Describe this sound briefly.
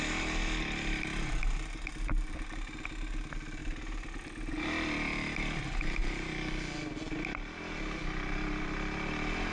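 Dirt bike engine being ridden, its revs rising and falling over and over, with clattering and many sharp clicks over rough ground.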